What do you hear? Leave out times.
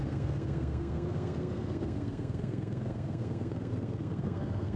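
Motorcycle riding in city traffic: a steady, loud low rumble of engine and road noise.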